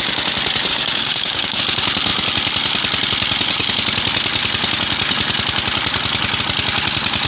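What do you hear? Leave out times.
Petter-type single-cylinder diesel engine running steadily while it drives a tubewell's centrifugal water pump, its exhaust a fast, even train of sharp beats.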